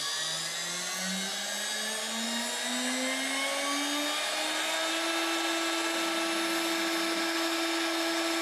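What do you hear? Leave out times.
CNC router spindle spinning up.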